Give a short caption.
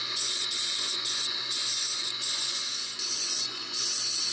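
Small motor-driven grinding disc grinding the hardened steel teeth of a spiral-bevel differential pinion, a gritty high hiss that thins and comes back several times as the pinion is pressed to the wheel and eased off, over the steady hum of the spindle motor.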